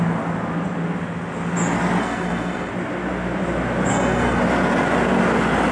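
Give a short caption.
Street traffic: motorcycle engines passing on the road.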